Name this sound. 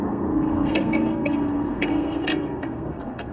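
vehicle engine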